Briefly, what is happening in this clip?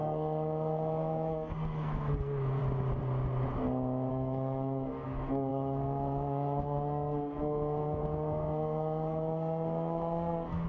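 Hyundai Elantra (Avante AD) 1.6 gasoline four-cylinder engine heard through a JSR custom dual exhaust, running at high revs.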